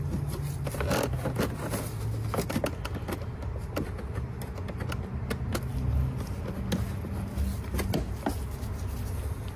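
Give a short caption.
Scattered clicks, knocks and light scrapes of engine-bay parts being unclipped and moved by hand while the stock intake is taken apart, over a steady low hum.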